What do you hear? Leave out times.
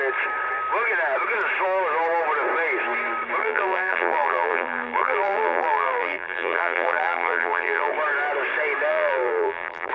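CB radio speaker playing voices coming in over the air, thin and narrow-band.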